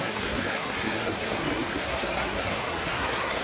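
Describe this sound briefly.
Steady rushing noise of surf breaking on a beach, with faint distant voices now and then.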